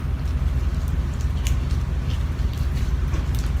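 Crunch slime with small beads mixed in being squeezed and kneaded by hand, giving faint, scattered crackles over a low steady rumble.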